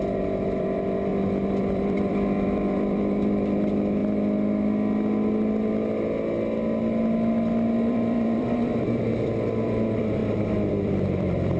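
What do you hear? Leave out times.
A race car's engine at racing speed, heard from inside the cabin.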